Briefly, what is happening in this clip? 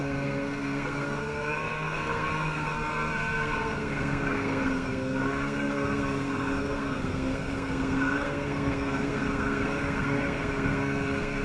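Boat engine running at a steady speed.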